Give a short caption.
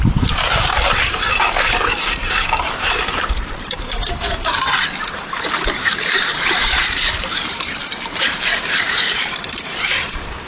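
River water splashing and sloshing, rising and falling in strength.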